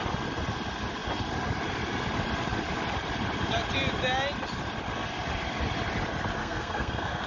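New Holland Boomer 55 compact tractor's diesel engine running steadily as the tractor drives along at road speed.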